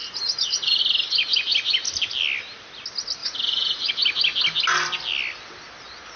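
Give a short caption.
Small birds chirping and singing, broken by several sharp knocks and clunks.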